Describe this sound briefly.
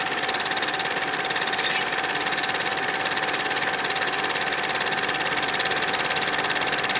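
An 8 mm film projector running: a steady mechanical whirr with a constant hum, unchanging throughout.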